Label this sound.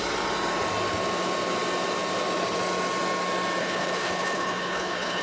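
vacuum cleaner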